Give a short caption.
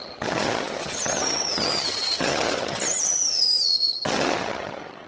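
Aerial fireworks going off in quick succession: sharp bangs of bursting shells over crackling.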